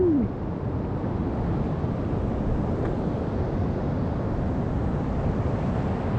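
Steady rush of a mountain stream running high in spate. At the very start a short voice-like tone rises and falls once.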